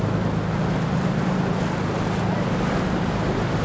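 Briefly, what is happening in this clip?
Surf and wind on the microphone, with the steady low drone of a boat's engines underneath.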